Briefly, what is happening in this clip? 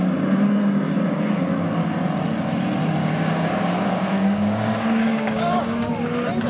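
Several saloon race cars' engines running hard on a dirt circuit, their pitch climbing and falling again and again as they accelerate and change gear.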